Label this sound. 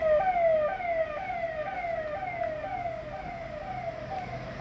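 siren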